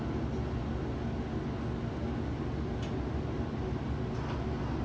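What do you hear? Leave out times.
Steady low mechanical hum inside a Ferris wheel gondola as it rides.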